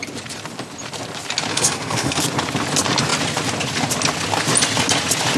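Horse hooves clip-clopping on a stone-paved street, with wheels rolling over the stones. It grows louder about a second in.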